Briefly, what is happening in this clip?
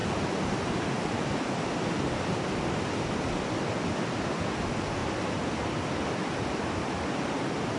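Mountain stream rushing steadily over rocks and small cascades below a gorge walkway.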